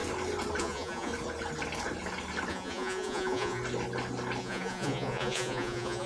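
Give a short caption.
Chicken curry gravy bubbling in a pot, a steady wet crackle of many small pops.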